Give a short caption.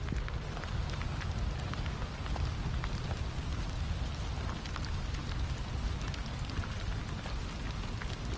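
Light rain falling, many small drops tapping irregularly over a steady low rumble.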